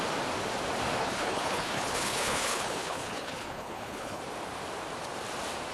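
Ocean surf breaking and washing over a flat rock ledge: a steady rush of waves, a little louder in the first three seconds.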